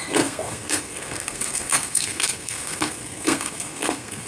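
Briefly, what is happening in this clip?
Close-miked eating sounds: fingers mixing and mashing rice with fried food on a metal plate, and chewing, heard as an irregular run of sharp clicks and crackles.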